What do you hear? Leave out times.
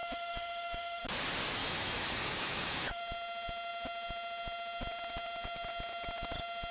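The Audacity 1.3 Beta executable file played back as raw audio: a harsh, steady buzz of fixed high tones with many overtones, pulsing rapidly and evenly.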